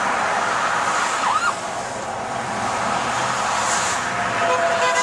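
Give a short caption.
Busy road traffic passing beneath, one vehicle after another in repeated swells of tyre and engine noise.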